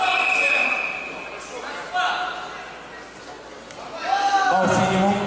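Raised voices of coaches and spectators shouting at a hand-to-hand combat bout, echoing in a large sports hall; a long held shout from a man's voice near the end.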